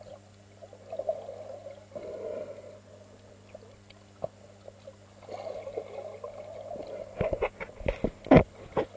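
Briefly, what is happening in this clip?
Muffled underwater water noise heard through a waterproof camera housing while free-diving.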